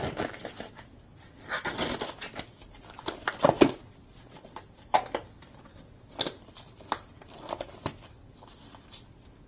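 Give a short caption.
Crinkling and rustling of packaging being handled, in several bursts.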